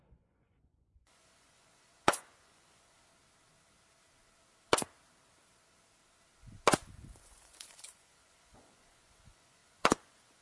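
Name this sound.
rifle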